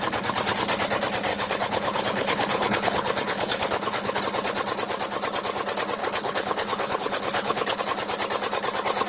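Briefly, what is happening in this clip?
Engine running steadily at a fast, even beat.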